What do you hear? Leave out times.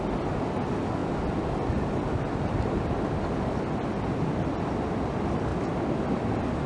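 Flash-flood water rushing down an arroyo: a loud, steady rush of churning muddy water.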